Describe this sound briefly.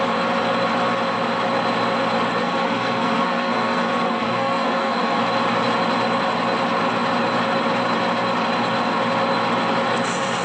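Heavy manual engine lathe, a Monarch, running under load while taking a heavy roughing pass on a steel bar.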